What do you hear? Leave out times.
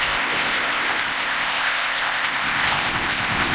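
Steady rain falling on broad tree leaves, with single drops ticking now and then.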